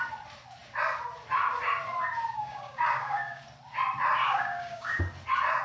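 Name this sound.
dog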